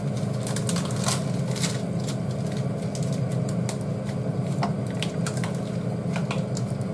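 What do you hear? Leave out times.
Steady low hum of a kitchen induction hob with a saucepan of curry cooking on low heat. Chopsticks and curry roux pieces knock against the aluminium saucepan.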